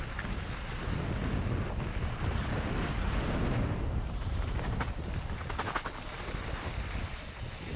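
Wind rushing over the microphone and a steady rumble from a mountain bike riding downhill over rough, rocky ground. A few sharp rattles and clicks come past the middle.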